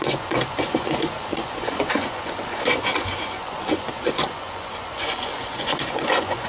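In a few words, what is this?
plastic spoon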